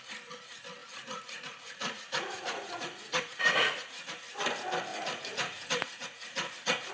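Kitchen knife scraping the leftover flesh off ripe mango seeds: a run of irregular rasping strokes with a few sharper clicks.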